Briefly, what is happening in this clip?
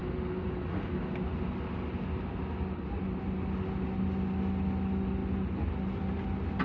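Road vehicle's engine running steadily at speed, with a low hum and a faint, slowly drifting whine.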